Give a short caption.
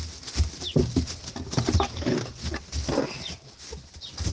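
Close rustling and scuffling of rabbits moving in straw bedding as a buck tries to mount a doe, mixed with the phone rubbing against fur and hay.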